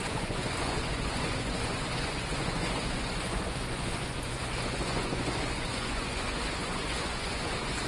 Norway, Oslo, Oslo Radhus, Fountain, water, binaural
3 June 2011, ~11:00